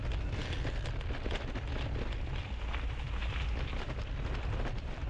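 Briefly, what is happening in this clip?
Mountain bike being ridden along a rough trail, heard through a bike- or body-mounted GoPro: a constant low rumble of wind buffeting and tyre noise, with scattered rattles and clicks from the bike.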